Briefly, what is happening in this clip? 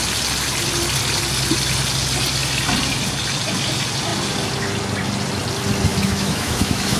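Hot oil sizzling steadily in a wok as whole fish shallow-fry.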